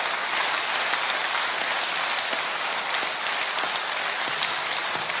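Audience applauding: dense, steady clapping that holds without a break.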